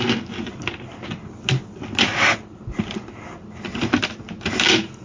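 Irregular plastic clicks and knocks as small feet are pressed firmly into holes in a plastic turntable organizer's lid, the loudest about two seconds in and near the end.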